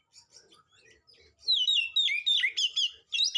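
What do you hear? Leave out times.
Oriental magpie-robin singing in four long bursts of rapid, high, repeated notes with short pauses between.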